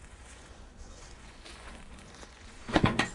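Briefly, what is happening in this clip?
Scattered knocks and clatter.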